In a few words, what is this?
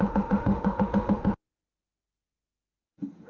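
knife chopping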